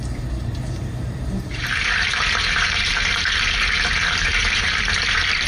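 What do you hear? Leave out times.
Sliced onions frying in hot vegetable oil in a steel pot, with a steady sizzle.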